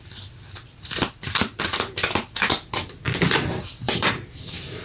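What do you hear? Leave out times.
A deck of tarot cards shuffled by hand: quick papery strokes of cards slipping and dropping onto the deck, in spells with short pauses between.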